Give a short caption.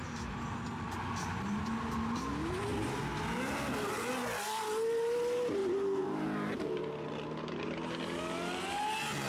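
Several high-performance cars accelerating hard one after another, each engine revving up through the gears. The pitch climbs, drops at each shift and climbs again, over and over.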